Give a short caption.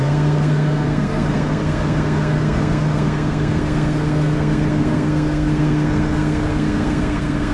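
Mercury Racing 300 outboard running at high speed on a tunnel-hull performance boat: a steady engine note over rushing wind and water.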